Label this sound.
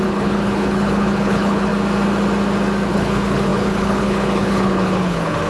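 backhoe engine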